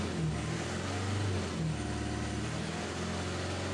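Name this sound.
diesel engine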